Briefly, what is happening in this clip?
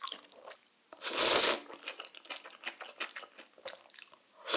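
Close-up eating sounds of a person eating ramen noodles and rice cakes in spicy tteokbokki sauce: six loud slurps of noodles spread through, with wet chewing between them.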